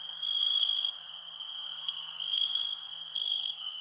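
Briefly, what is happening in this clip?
Night-time chorus of calling frogs and insects.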